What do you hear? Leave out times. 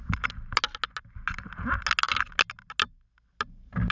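Cast net full of pilchards hauled in by hand and lifted onto a kayak.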